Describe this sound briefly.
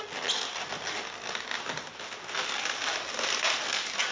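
Inflated latex twisting balloons rubbing and squeaking against each other under the hands as they are twisted and joined together, an irregular crinkly rubbing with sharper squeaks.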